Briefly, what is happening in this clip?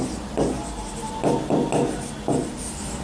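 Stylus pen writing on the glass of an interactive touchscreen board: faint, irregular short taps and scrapes, about ten of them, as the letters are drawn.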